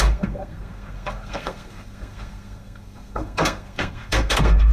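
Wooden interior door with a lever handle being opened and closed: a few latch and handle clicks and knocks, then the door shutting with a thud near the end.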